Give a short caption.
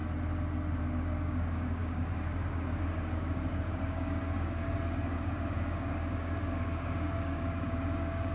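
Heavy vehicle engine running steadily with a deep hum, with fainter higher tones coming and going over it.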